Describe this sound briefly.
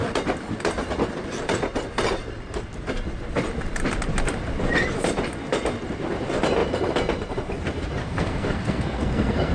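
Diesel commuter train passing close by.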